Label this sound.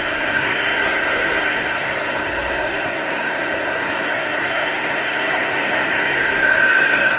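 heat gun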